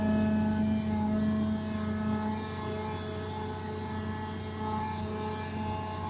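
Hydraulic excavator's diesel engine running steadily under load while digging, a constant drone with steady whining tones over it.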